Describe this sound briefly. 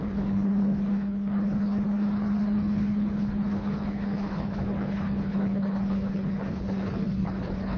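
Honda CBR600RR's inline-four engine running under way.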